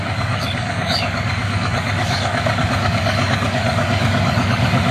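Diesel locomotive of an approaching freight train: a steady low engine rumble that grows slowly louder.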